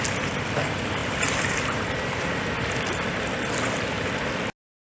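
Steady riverside ambience: an even rush of wind and river water with no distinct events. It drops out for about half a second near the end.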